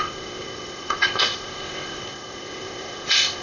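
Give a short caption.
Sharp metal clicks and clacks from a pipe clamp being fitted and worked along a steel pipe. A few light clicks come first.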